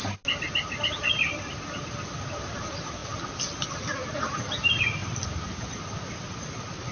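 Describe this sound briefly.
Steady high-pitched drone of insects.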